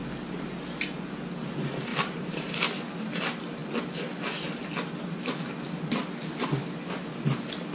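Eating noises of noodle soup being eaten with chopsticks: an irregular run of small clicks and smacks from chewing and slurping, with a few sharper ones around two and a half seconds in and near the end.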